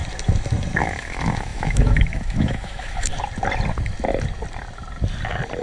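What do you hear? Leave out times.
Muffled underwater rumbles, knocks and water movement as a spearfisher swims and handles a freshly speared fish.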